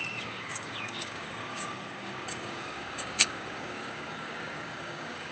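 Steady outdoor background noise with a few faint short chirps, likely birds, and scattered clicks, one sharp click just before three and a half seconds in.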